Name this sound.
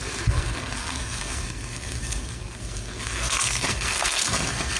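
slime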